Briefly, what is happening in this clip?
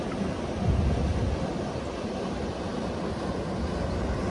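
River water rushing steadily over granite boulders into a pool.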